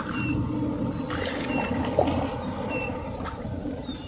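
A small hooked largemouth bass splashing at the water's surface as it is reeled in. A bird repeats a short high whistle about every second and a half, over a low steady rumble.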